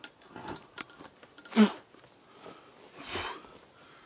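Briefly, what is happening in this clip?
Close breath sounds: short breathy puffs.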